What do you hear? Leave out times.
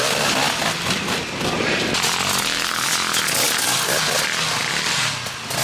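E3-class enduro motorcycles racing past on a dirt test track, engines revving up and dropping back through the turns, one bike after another with the sound swelling and fading as each passes.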